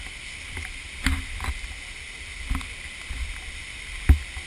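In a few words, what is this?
footsteps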